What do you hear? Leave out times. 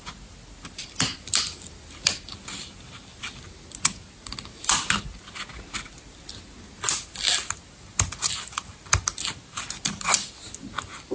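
A plastic pry tool scraping and clicking under the Enter keycap of an Apple Magic Keyboard as it slides around the keycap's metal bar and works the clips free.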